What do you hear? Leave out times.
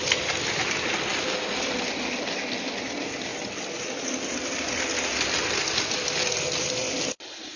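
Battery-powered Lego trains running on plastic Lego track: a steady electric motor whine with fine, quick clicking of the wheels over the track joints.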